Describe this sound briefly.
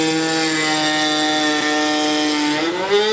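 Handheld rotary tool cutting an MDF speaker enclosure: its motor whine sags in pitch as the bit bites in, wavers.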